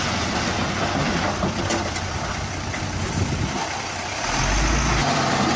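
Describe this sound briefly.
Heavy diesel earthmoving machinery working under load, its engine running loud and steady.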